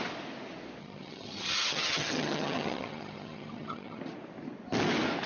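Star Blaster firework rockets by Spook bursting overhead. A burst is already fading at the start, another comes about one and a half seconds in and dies away slowly, and a third arrives near the end.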